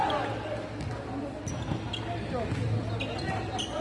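Basketballs bouncing on an indoor court, with scattered voices and a few short high squeaks over a steady low hum in a large gym.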